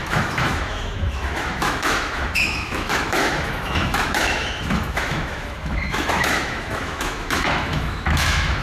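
Squash rally: the ball cracked off rackets and thudding against the court walls in a quick, irregular string of sharp impacts. One heavy thud about eight seconds in is the loudest.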